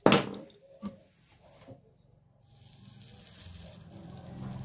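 A sharp knock, then a smaller one, as parts are handled on the bench; from about halfway, a steady hiss of soldering, the hot iron sizzling on flux as a wire is tinned. A low hum comes in near the end.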